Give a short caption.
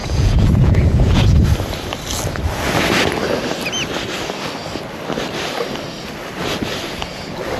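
Wind gusting over the microphone above choppy loch water.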